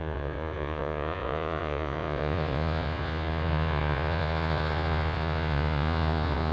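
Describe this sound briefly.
Bell TAH-1F Cobra helicopter flying a display, its two-bladed main rotor beating steadily. The sound swells and fades and its pitch sweeps up and down as the helicopter passes and turns.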